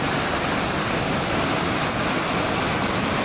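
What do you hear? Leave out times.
River rapids rushing through a narrow rocky gorge: a loud, steady sound of white water.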